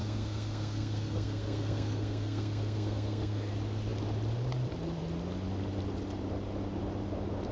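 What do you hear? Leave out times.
A boat motor humming steadily under wind and water noise.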